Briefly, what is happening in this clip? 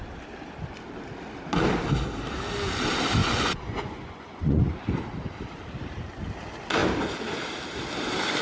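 Cliff jumpers hitting the sea one after another.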